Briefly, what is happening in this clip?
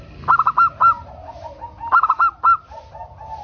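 Zebra dove singing.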